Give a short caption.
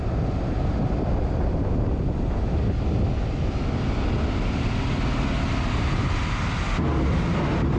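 Loaded heavy goods truck rolling down a steel ferry ramp, its engine and tyre noise rising as it nears, with wind buffeting the microphone. After it passes there is a run of knocks and clatter as wheels cross the ramp's metal plates.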